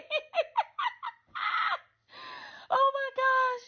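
A woman laughing hard: quick high-pitched giggles for about a second, then breathy, wheezy laughs, ending in a drawn-out high squeal.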